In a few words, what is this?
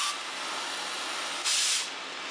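cutting torch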